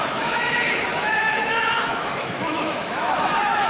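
Football stadium ambience: a faint murmur of crowd voices and distant shouts from the pitch, with no single loud event.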